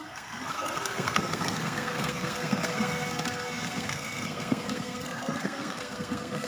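Electric drive motors and plastic gearboxes of a children's battery-powered ride-on car whining steadily as it drives along, with its plastic wheels rumbling over brick paving. The sound gets louder about half a second in as the car pulls away.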